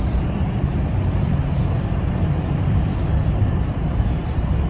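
Steady outdoor background noise, mostly a low rumble, with no single clear source standing out.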